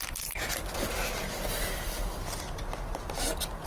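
Handling noise: light clicks and rustles as a paper plate and a paper-and-gummy-block house are moved and re-stacked by hand, a cluster of clicks about half a second in and a few more near the end, over a low steady background hum.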